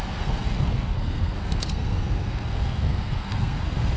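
Wind buffeting the microphone of a camera carried on a moving bicycle: a steady, loud low rumble, with a brief cluster of high clicks just under two seconds in.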